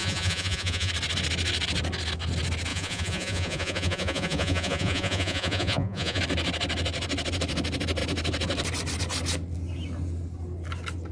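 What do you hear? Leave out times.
Metal parts of a wire cutter clicking and tapping as they are handled in a vise, with two sharp ticks.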